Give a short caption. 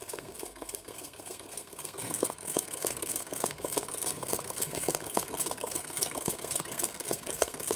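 Old black domestic sewing machine (kara makine) stitching fast for free-motion Chinese-needle embroidery, a rapid even rattle of needle strokes.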